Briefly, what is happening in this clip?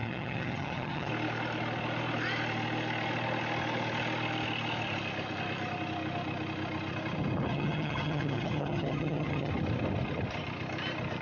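A motor vehicle's engine runs steadily.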